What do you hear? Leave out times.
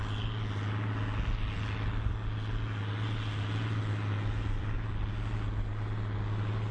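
John Deere 4440 tractor's turbocharged six-cylinder diesel running hard under load while pulling a plough at speed. The engine note is loud and steady, shifting pitch a few times.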